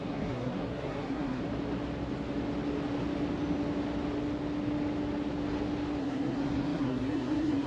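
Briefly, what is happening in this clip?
Wooden speed boat's engine running steadily under way, over a constant rush of water and wind.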